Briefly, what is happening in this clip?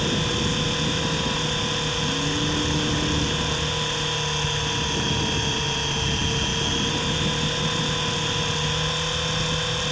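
Mini RC helicopter's motor and rotor whining steadily, heard up close from a camera mounted on the helicopter, with a brief change in pitch a few times.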